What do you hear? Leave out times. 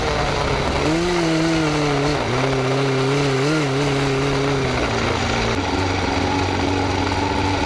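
GM Ecotec four-cylinder engine of a dirt-track midget race car heard from the cockpit at racing speed, its pitch climbing on the straights and falling into the turns over several laps.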